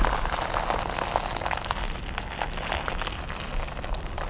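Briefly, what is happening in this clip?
Steaming hot water poured in a steady stream from a steel container into a foil freeze-dried meal pouch, rehydrating the meal.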